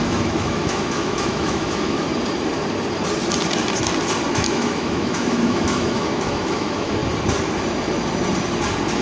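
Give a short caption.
Steady low rumbling background noise with a few faint scattered clicks.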